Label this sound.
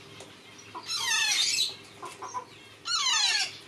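parakeet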